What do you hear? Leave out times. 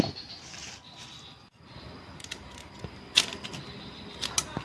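Large knife blade cutting and shaving a wooden stick: a handful of sharp clicks and scrapes at irregular intervals.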